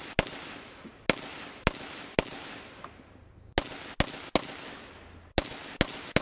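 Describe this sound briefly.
AR-15-style rifle fired semi-automatically, about eighteen shots, each trailing off briefly.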